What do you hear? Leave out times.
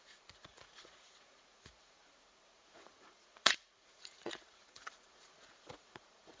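Hatchet chopping and splitting a short log into firewood.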